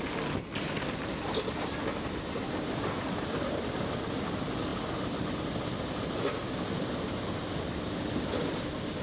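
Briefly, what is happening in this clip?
Metro station escalator running while being ridden: a steady mechanical rumble and hum, with a few sharp clicks.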